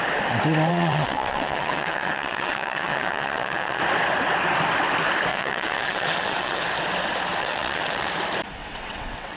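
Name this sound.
creek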